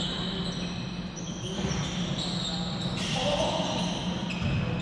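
Basketball game in a gym: a ball bouncing and sneakers squeaking in many short high chirps on the tiled court, with players' voices echoing around the hall.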